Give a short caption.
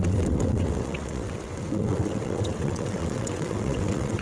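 Heavy rain during a thunderstorm.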